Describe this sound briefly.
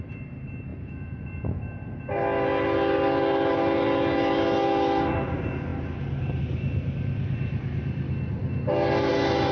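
Air horn of an approaching BNSF diesel-hauled train sounding four blasts, three long and one shorter, the last two close together: the grade-crossing signal. Under it is the low, steady rumble of the lead diesel locomotives, growing louder as they draw near and pass.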